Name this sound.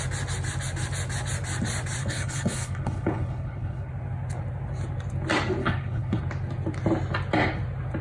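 sanding pad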